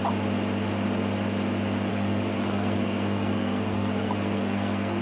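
Room tone: a steady low electrical hum over hiss, with a faint click a little after the start and another near the end as the rifle parts are handled.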